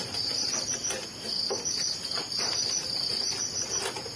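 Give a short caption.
Light plastic clicks and taps as a flex cable is handled and seated along an inkjet printer's carriage.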